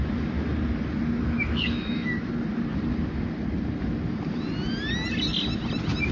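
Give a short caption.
Birds calling.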